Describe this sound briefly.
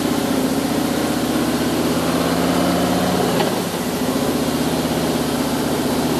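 Harley-Davidson Street Glide's V-twin engine running as the bike pulls away from a stop and rides on through town traffic, its note changing in steps as it is shifted.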